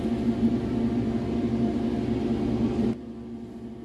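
Steady electrical hum of a refrigerated display case, a low drone that drops off sharply about three seconds in, leaving a fainter hum.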